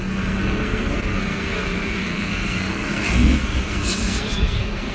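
Speedboat engine droning steadily, heard from inside the passenger cabin, with a heavy thump about three and a half seconds in.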